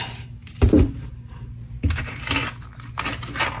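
A light knock about a second in, then soft crinkling and rustling of clear plastic photo sleeves and paper bills as a disc-bound binder is opened and handled.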